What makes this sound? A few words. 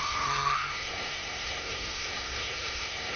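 steam locomotive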